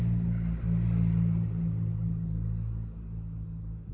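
Car exhaust with a muffler delete droning: a steady low hum of several pitched lines, loudest over the first three seconds and then easing off a little.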